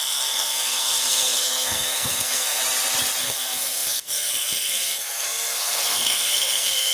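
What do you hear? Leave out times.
Angle grinder grinding a rusty steel knife blade: a loud hissing grind over the motor's whine, whose pitch sags and recovers as the disc is pressed onto the steel.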